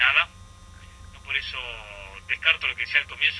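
Speech heard over a telephone line, thin and narrow-sounding, with a steady low hum underneath.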